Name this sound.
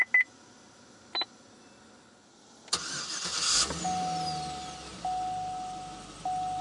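car engine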